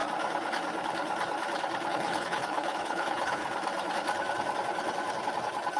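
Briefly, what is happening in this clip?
Bernina electric sewing machine stitching a seam through pieced quilt fabric, running at a steady speed.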